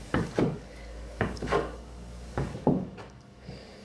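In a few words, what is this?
footsteps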